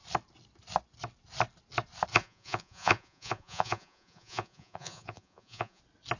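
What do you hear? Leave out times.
Kitchen knives slicing shallots on thick wooden chopping blocks.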